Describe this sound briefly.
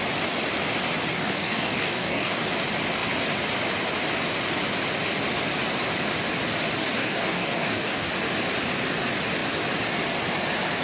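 Fast, clear mountain river rushing and splashing over boulders in rapids: a steady, full rush of water.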